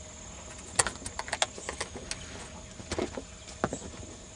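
Handling noise from the hand-held camera being moved: a run of irregular light clicks and ticks over about three seconds.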